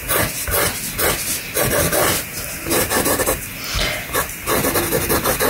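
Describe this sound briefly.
Corner of a plastic set square scratching lines into a thick layer of oil pastel on sugar paper: many short, faint scratching strokes in quick, irregular runs.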